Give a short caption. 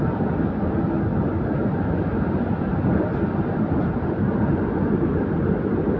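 KTM Komuter electric train running at speed, heard from on board: a steady rumble of wheels on the track.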